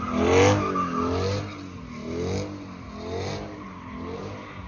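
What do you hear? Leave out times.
Dodge Challenger and Dodge Charger engines revving up and down in quick waves while spinning donuts, tyres squealing and skidding on asphalt.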